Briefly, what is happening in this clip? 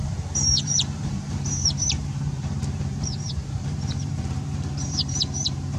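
Repeated short, high-pitched peeping calls from a small animal, each falling in pitch, over a steady low hum.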